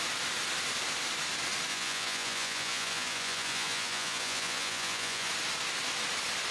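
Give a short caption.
Radiator recycling production line running, its crusher and air-separation system giving a steady, even hiss with no distinct knocks.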